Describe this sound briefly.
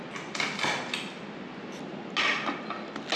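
Metal spoon clinking and scraping against ceramic bowls as coconut soup is ladled, with several sharp clinks.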